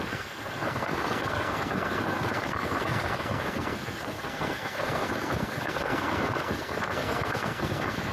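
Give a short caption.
Express train running at speed, heard from an open coach door: the rumble of wheels on rail mixed with rushing wind on the microphone.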